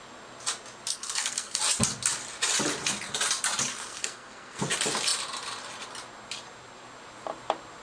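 Kittens playing in an empty bathtub: scrabbling claws and a small toy clattering against the tub. The clattering comes in bursts from about half a second in to about five and a half seconds in, then only scattered light clicks.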